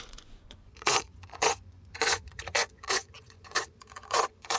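Cordless drill backing the woofer's mounting screws out of a plastic speaker cabinet: a string of short, sharp scraping clicks, about two a second.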